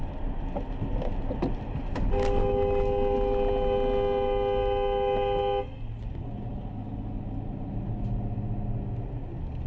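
A car horn sounds one long two-note blast lasting about three and a half seconds, starting a little over one and a half seconds in. Under it runs the steady low rumble of road and tyre noise inside a moving car.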